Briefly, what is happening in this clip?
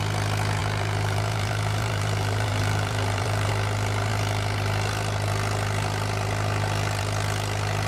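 Four-cylinder engine of a 1952 Farmall Super M tractor running steadily under load as it pulls a weight-transfer sled.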